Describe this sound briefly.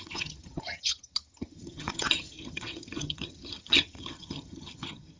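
Close-miked chewing and biting of spicy braised abalone and rice.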